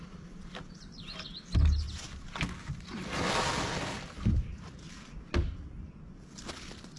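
Heavy rough-sawn timber slabs being handled and set on a garden-bed wall: a few dull wooden knocks, the loudest about two seconds in, and a longer scraping hiss around the middle as wood slides against wood.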